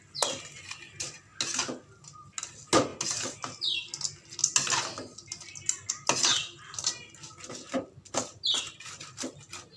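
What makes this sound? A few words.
spatula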